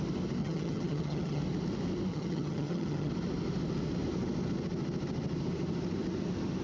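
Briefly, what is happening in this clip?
Helicopter engine and rotor noise heard from inside the cabin: a loud, steady drone in flight.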